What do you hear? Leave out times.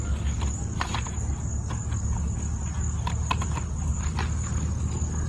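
Steady high-pitched insect chirring, with scattered light clicks and taps as a new smartphone and its paper packaging are handled.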